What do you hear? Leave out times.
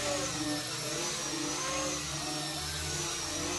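Handheld angle grinder fitted with a sanding disc, running continuously while sanding a flat teak wood surface. Its high whine wavers up and down in pitch as the disc is pressed and moved over the wood.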